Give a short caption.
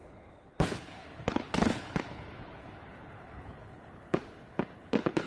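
Aerial firework shells bursting.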